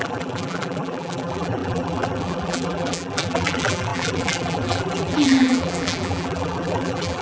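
Metal chain strap of a small bag clinking and clicking in the hands as it is fastened, in many small irregular ticks, with one louder sound about three quarters of the way through.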